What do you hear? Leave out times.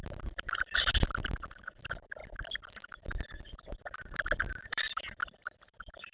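Grackles feeding at crowded bird feeders: irregular clinks, taps and clicks of beaks and feet on the feeders and spilled seed, with the flutter of wings as birds land and take off.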